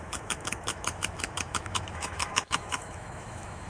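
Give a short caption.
North American beaver gnawing a strip of tree bark held in its forepaws.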